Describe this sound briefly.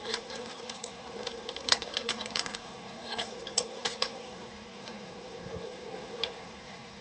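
Metal gears and small parts of a KitchenAid mixer's gearbox clicking and clinking against the housing and a metal workbench as they are handled and fitted. There are scattered clicks.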